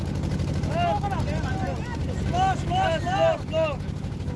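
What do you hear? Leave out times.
Motorboat engine running with a steady low hum.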